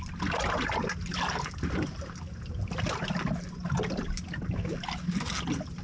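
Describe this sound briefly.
Water splashing and trickling in irregular bursts, with a low steady hum underneath.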